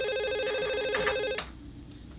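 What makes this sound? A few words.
telephone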